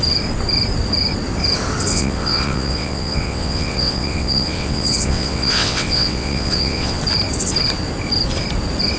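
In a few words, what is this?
cricket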